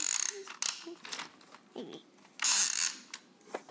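Toy train set pieces handled by hand, giving a run of small plastic and wooden clicks, knocks and rattles. Two short, loud hissing bursts come at the start and again a little under three seconds in.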